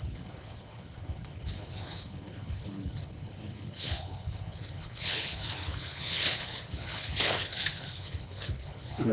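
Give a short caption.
Night-time insect chorus, a steady high-pitched trill with no break, with scattered rustles and footsteps through leafy undergrowth.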